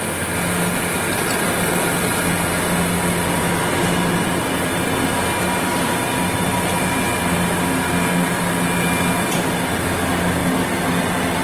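Okamoto Grind-X PRG6DXNC horizontal-spindle CNC rotary surface grinder running under power: a steady mechanical hum and whir, with a few light clicks.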